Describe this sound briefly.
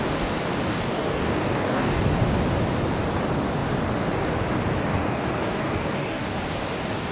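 A steady wash of noise in a relaxation track.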